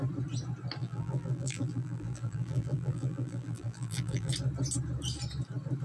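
Close-up chewing and lip-smacking of someone eating chicken adobo off the bone by hand: short, wet mouth clicks and smacks, scattered irregularly, over a steady low hum.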